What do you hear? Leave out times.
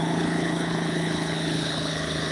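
Detroit Diesel 6V-53T turbocharged two-stroke V6 diesel running at a steady fast idle.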